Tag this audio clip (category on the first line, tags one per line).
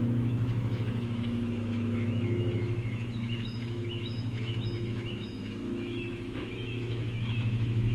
Soundscapes > Nature
sound-installation
soundscape
natural-soundscape
data-to-sound